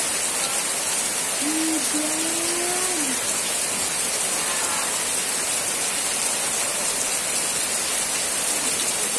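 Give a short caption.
Steady rain falling on leafy garden plants and into a muddy, puddled path: an even hiss.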